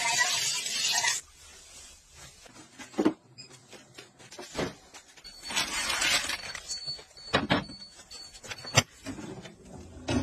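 Tap water running over hands for about two seconds, then scattered clicks and knocks, a burst of crinkling plastic packaging, and short knocks of items set into a fridge, eggs going into a plastic egg rack near the end.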